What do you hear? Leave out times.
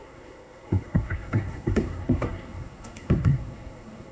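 Computer keyboard keys and mouse buttons clicking while shortcuts are entered in 3D software.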